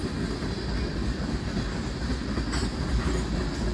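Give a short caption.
Tank cars of a freight train rolling past, a steady low rumble of steel wheels on rail.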